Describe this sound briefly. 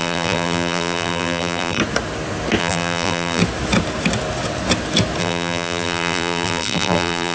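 Scattered small metallic clicks, taps and clinks as a rusty GTX 1060 graphics card is taken apart by hand with a small screwdriver, its heatsink and bracket knocking against the board.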